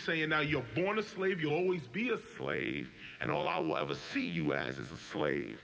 Emancipation Proclamation - Lincoln frees the slaves, KRS-One 1990